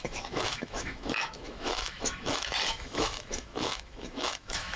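Close-miked crunching and chewing of a mouthful of oil-fried seeds (perilla, pumpkin and flax), with many small crisp crunches several times a second.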